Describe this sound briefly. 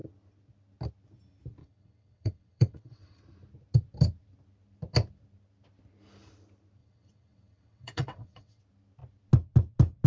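Mechanical work with tools on metal parts.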